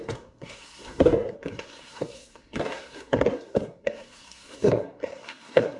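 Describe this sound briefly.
Bare hands kneading and squeezing raw ground-beef meatball mix, with egg and breadcrumbs, in a plastic mixing bowl.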